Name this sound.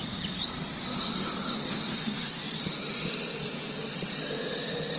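hose nozzle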